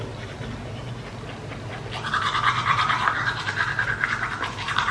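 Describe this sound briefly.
Manual toothbrush scrubbing teeth in quick back-and-forth strokes.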